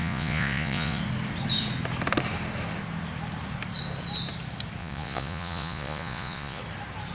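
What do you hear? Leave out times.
Short high chirping calls, scattered and repeated, over a steady low hum.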